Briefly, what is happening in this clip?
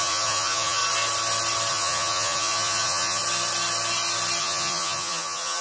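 Angle grinder fitted with a wire brush running steadily against a clamped forged steel blade, scouring off rust and forge scale.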